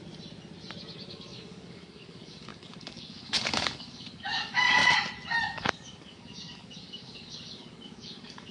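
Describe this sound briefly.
Two roosters fighting.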